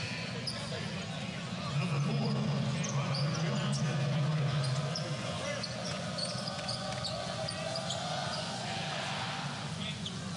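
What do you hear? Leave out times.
Basketball arena ambience during a stoppage in play: crowd voices with scattered short sharp sounds from the court.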